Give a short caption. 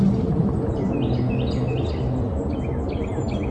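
A large American alligator calling out with a low, deep sound.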